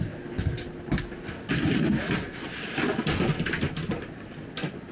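Light knocks and clatter of household items being handled and set down, with rustling as things are moved in a box and cabinet.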